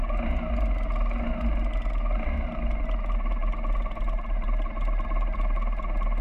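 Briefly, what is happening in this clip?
Motorcycle engines running steadily while riding in a group, heard from a bike-mounted camera.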